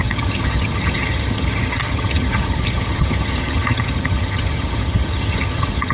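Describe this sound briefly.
Sea kayak being paddled through choppy water: a faint steady wash of water along the hull, broken by irregular sharp slaps and knocks of paddle and waves.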